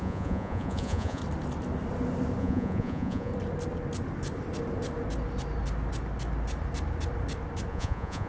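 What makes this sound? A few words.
spray bottle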